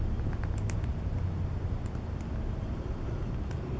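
A few faint, sharp clicks, spaced irregularly, as a clear plastic in-line filter housing is twisted and worked apart by hand.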